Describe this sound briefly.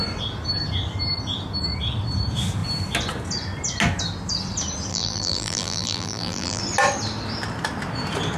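Birds chirping and singing, with scattered sharp clicks and knocks.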